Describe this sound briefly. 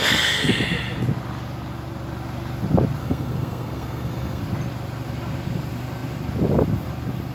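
Small narrow-gauge locomotive running around its train at low speed, its engine holding a steady hum.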